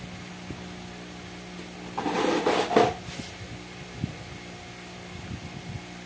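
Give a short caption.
Steady machine hum.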